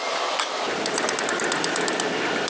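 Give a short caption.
Staple gun fastening chicken wire to a wooden frame: sharp clicks, a few single ones.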